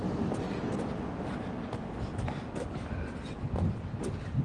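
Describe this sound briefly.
Sneakers tapping lightly on a concrete driveway in a run of quick small hops, over a steady rushing background noise.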